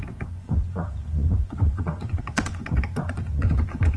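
Computer keyboard being typed on: a quick, irregular run of key clicks over a low steady hum.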